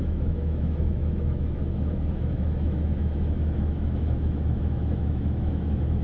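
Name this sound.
ship engine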